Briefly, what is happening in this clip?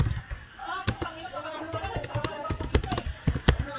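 Computer keyboard typing.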